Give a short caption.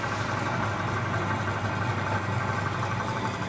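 Progress ball-bearing pillar drill running with no load: its electric motor and V-belt pulleys give a steady mechanical hum.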